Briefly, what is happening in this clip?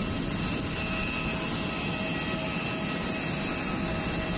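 Steady airliner jet turbine noise: a constant whine made of several held high tones over a low rush, with no change in pitch.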